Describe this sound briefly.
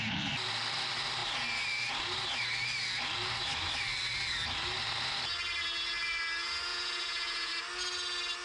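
Angle grinder clamped in a bench vise, running with a sanding disc while a small knife piece is pressed against it; its whine wavers with the load and jumps in pitch in sudden steps.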